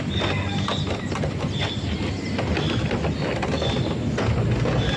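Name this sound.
cloth wiping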